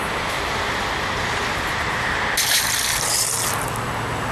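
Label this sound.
fish splash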